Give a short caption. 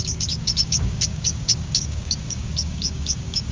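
White-rumped munia nestlings begging for food at the nest.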